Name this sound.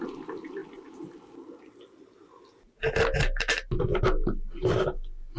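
knife chopping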